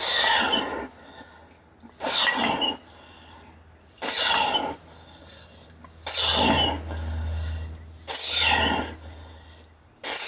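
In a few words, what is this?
breathing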